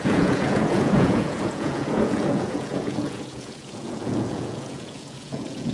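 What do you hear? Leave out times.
Recorded thunderstorm in the show's soundtrack.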